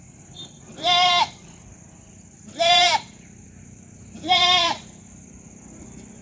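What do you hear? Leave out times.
Goat bleating repeatedly.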